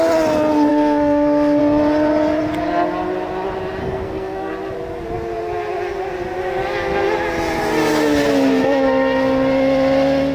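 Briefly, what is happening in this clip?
Supersport and superbike racing motorcycle engines at high revs working through a corner, their pitch climbing and dropping as the bikes accelerate, shift and pass.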